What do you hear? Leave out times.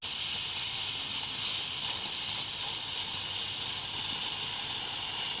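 Plasma cutter cutting through aluminium plate.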